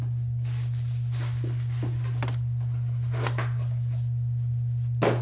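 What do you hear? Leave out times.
Small cardboard trading-card box being handled and opened: scattered rustles, light taps and scrapes as the lid is worked off and the contents lifted out.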